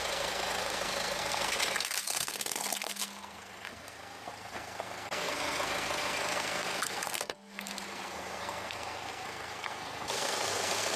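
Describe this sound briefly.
Car tyres rolling over plastic toy vehicles and crushing them.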